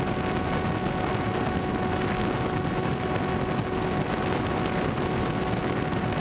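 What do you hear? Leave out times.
Electric brushless motor (Exceed RC Rocket 3015, 1640 kV) turning an APC 9x6 propeller on an FPV RC plane in flight, heard from the plane's onboard camera: a steady pitched whine at constant throttle over loud rushing wind noise.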